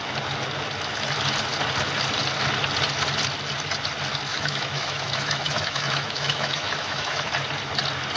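Water running and splashing steadily, over a low steady hum.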